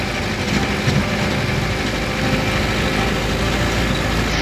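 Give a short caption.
Heavy truck engines running in road traffic, a steady low engine drone with noise from the road.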